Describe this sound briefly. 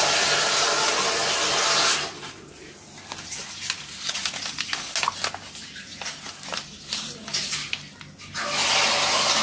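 Newborn kittens mewing faintly now and then, in short rising and falling cries, with small rustles and clicks as they squirm on cloth.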